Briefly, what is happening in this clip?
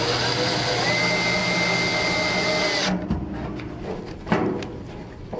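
A steel barbecue grill being put together with a screwdriver.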